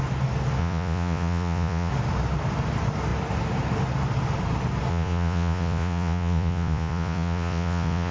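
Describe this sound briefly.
Car engines running at low revs as cars drive slowly past, a steady idle whose pitch shifts now and then.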